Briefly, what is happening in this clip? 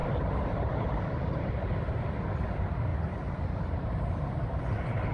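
Boeing 777-300ER's GE90 turbofan engines on final approach: a high fan whine builds into a loud jet roar as the airliner comes close, with a tone that drops in pitch as it passes. A lower steady engine rumble carries on after it goes by and lands.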